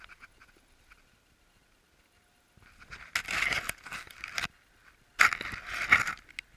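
Snowboard sliding and scraping over packed snow in two long rough bursts, the first about two and a half seconds in and the second about five seconds in, with faint scuffs before them.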